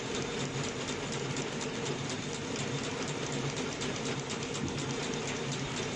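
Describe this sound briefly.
Automatic agarbatti (incense stick) making machine running steadily, a fast, even mechanical clatter over a steady hum.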